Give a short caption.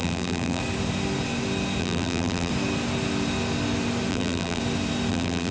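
Felder Format4 Profit H08 CNC router running with its gantry traversing: a steady machine drone carrying several constant hum tones.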